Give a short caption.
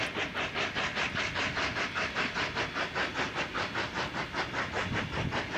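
Two Rio Grande K-36 narrow-gauge steam locomotives, 483 and 484, double-heading a freight train, their exhaust chuffing in a rapid, steady beat.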